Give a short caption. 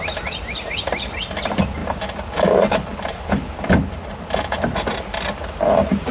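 Irregular clicks, knocks and clatter of hand tools and metal fittings being worked on the windshield frame of a JCB 270T cab as the retaining pieces are fitted and tightened, with a few sharp knocks standing out. Birds chirp in short falling whistles in the background.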